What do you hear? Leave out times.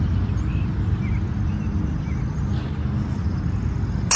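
A thrown disc golf disc striking a metal chain basket.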